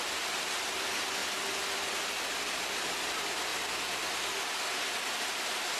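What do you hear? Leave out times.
Steady rushing of the air-conditioning and road noise inside the lower deck of an Alexander Dennis Enviro400 double-decker bus, with a faint engine hum wavering underneath. The air-conditioning is fairly noisy.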